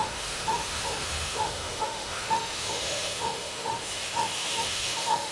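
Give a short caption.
Steam train running.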